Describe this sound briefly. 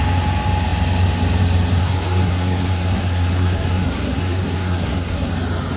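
Kubota ER 470 combine harvester's diesel engine running steadily while the machine manoeuvres.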